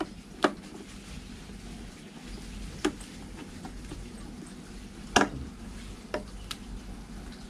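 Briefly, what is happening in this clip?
Scattered clicks and knocks of a circuit-breaker board's cover being fitted back on and screwed down with a hand screwdriver.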